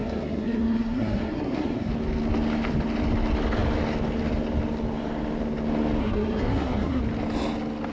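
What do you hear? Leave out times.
A mountain bike ridden on a dirt trail.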